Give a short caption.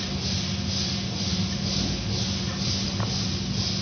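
Automatic tunnel car wash: water spray hissing and cloth wash curtains sweeping over a car, with a steady machine hum.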